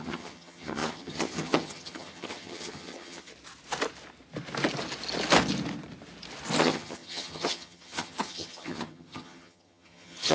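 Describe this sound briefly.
Rustling, shuffling and knocking of someone rummaging through belongings, in irregular bursts of sharp knocks with quieter gaps between them.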